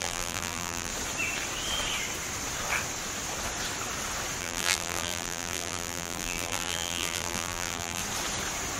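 Tropical rainforest ambience: a steady high-pitched insect drone, with a bird giving a short rising-and-falling call twice, about five seconds apart, and scattered footsteps on the path.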